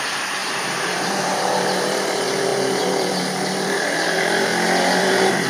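Turbofan engines of an Embraer 170 airliner on final approach: a steady drone with a few low held tones that drift slowly in pitch.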